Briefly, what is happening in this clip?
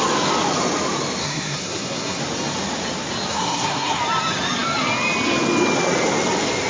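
Steel floorless roller coaster train running along its track with a steady rushing rumble, and riders' screams and shouts rising and falling over it several times.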